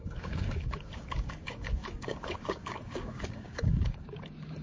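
Water dripping and trickling at the edge of a pond, a string of small irregular drips and splashes. A dull thump comes about three and a half seconds in, followed by a steady low hum.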